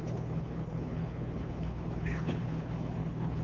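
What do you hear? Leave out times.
Wind buffeting the microphone: a steady low rumble.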